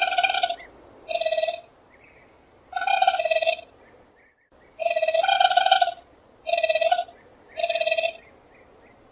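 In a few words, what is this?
raccoon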